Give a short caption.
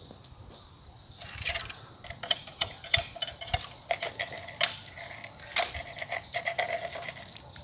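Insects chirring steadily at a high pitch.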